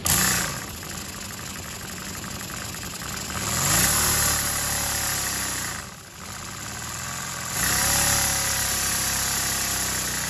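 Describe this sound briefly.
Model vertical twin-cylinder brass steam engine fed through a hose, hissing and running.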